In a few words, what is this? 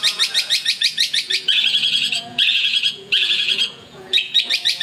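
shrike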